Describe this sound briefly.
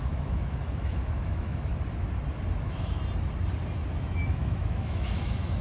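Steady city traffic noise, a low rumble of cars and buses.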